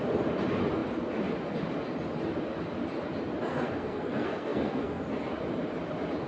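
Metro train of the type nicknamed 'Boeing' running through a tunnel, heard from inside the passenger car: a loud, steady rumble of wheels on rails and running gear.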